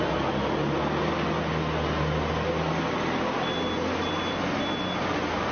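Hong Kong double-decker tram running: a steady rumble with a low motor hum. Three short, high, evenly spaced beeps sound just past the middle.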